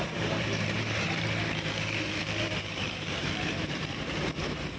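Fish pieces deep-frying in a large karahi of hot oil, sizzling steadily, with a low steady hum underneath.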